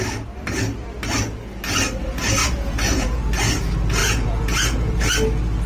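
Steel hand file rasping back and forth on a metal sewing-machine link, in steady strokes about two a second. The part is being filed down because it fits too tightly to go in.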